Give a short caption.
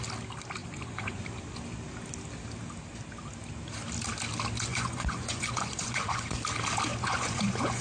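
A small dog pawing at pool water on a submerged step, making runs of quick splashes broken by short pauses, over a steady low hum.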